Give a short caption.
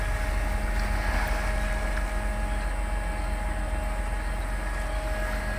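Roll-on/roll-off ferry's machinery running with a steady hum and several faint steady tones.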